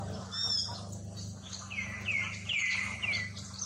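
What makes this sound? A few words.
bird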